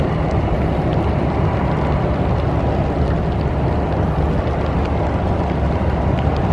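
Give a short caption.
Inland motor cargo ship passing, its diesel engine a steady low rumble under wind and water noise.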